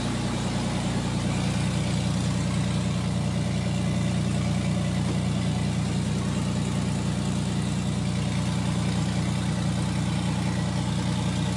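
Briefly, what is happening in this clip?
John Deere 4430's six-cylinder turbo diesel idling, running without its muffler.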